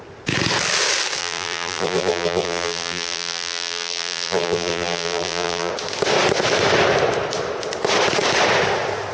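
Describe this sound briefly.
Aerial fireworks display: shells bursting overhead in quick succession, a dense run of bangs and crackling.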